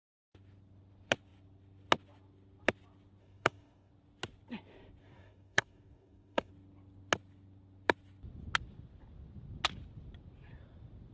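A hand tool striking down repeatedly in a steady rhythm, about ten sharp blows roughly three-quarters of a second apart, over a low steady drone. Near the end the drone gives way to a rougher low rumble, with two more blows.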